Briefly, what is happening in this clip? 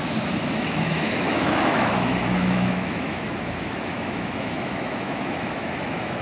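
Freeway traffic passing steadily at highway speed.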